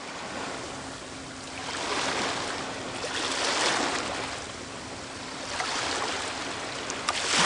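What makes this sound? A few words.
ocean waves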